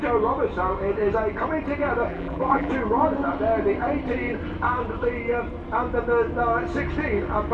british motor cycle grand prix 2019 ... moto two qualifying one ... and commentary ... copse corner ... lavalier mics clipped to sandwich box ...